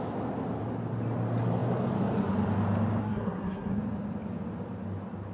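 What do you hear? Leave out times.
A vehicle passing by.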